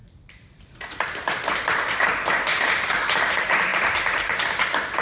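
A small group applauding, beginning about a second in after a brief hush and continuing as dense, rapid clapping.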